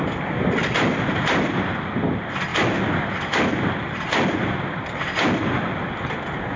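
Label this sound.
naval gun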